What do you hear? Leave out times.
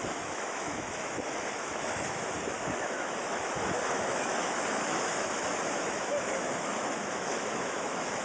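Ocean surf breaking and washing against a seawall: a steady rush of water.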